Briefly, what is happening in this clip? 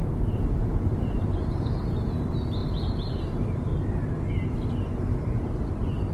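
A car driving along a highway: steady low road and engine rumble.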